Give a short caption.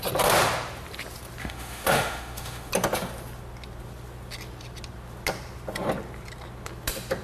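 Sharp knocks and taps from hand work on a car drive shaft's CV joint.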